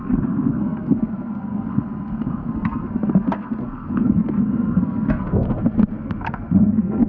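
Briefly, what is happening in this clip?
Underwater water noise picked up by a moving camera.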